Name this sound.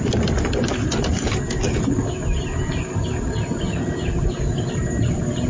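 boat engine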